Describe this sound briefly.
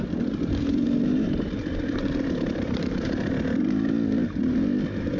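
Enduro dirt bike engine running loud under constantly changing throttle.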